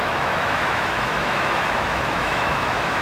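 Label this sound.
ambience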